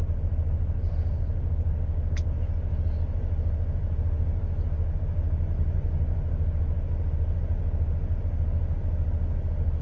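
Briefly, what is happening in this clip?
Engine of a stationary truck idling, heard from inside the cab as a steady low rumble.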